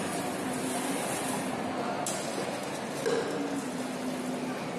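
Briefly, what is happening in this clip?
A bottle-filling machine's Geneva-mechanism chain conveyor running with a low steady hum, broken by four sharp knocks and clinks of metal and glass.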